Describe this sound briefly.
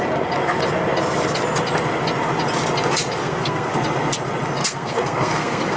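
Semi-truck's diesel engine running steadily under way, heard from inside the cab with road noise and a few light clicks.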